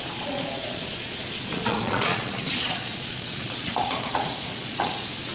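Plastic cups and dishes knocking against a dishwasher's wire rack as they are loaded: a few short clatters, the loudest about one and a half seconds in, over a steady hiss.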